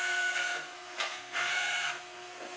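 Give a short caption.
Hand-held power grinder trimming a cow's hoof, whining in several bursts that spin up and cut, over a steady machine hum.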